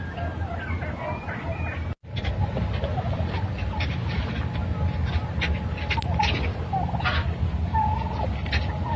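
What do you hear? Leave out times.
A flock of domestic turkeys calling and gobbling over a steady low rumble.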